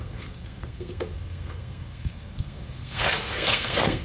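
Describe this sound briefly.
Mostly quiet, with faint clicks and scrapes as the oil drain plug is screwed back into a Chevy 454 big block's oil pan by hand.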